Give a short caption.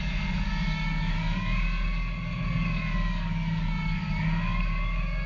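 Outboard engine of a Parker 750 Baltic RIB running at speed: a loud, steady drone with a higher note that rises and falls, over the rush of wind and water.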